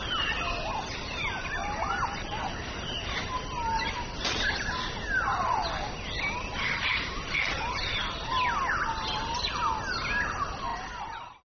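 African grey parrot giving a run of rising and falling whistles, with a few louder, harsher calls in the middle; the sound cuts off near the end.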